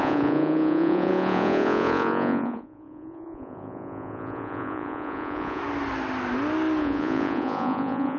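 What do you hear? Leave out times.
Audi R8 V10 Spyder's naturally aspirated V10 engine driven hard, its pitch repeatedly climbing under acceleration and falling back as it shifts or lifts off.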